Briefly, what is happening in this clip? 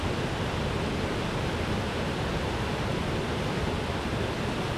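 Waterfall rushing steadily: an even noise of falling water with no breaks or changes.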